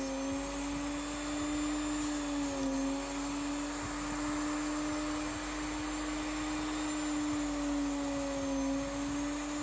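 Brushed sewing machine motor running steadily with a whine, dipping slightly in pitch twice. A file is held against its spinning commutator.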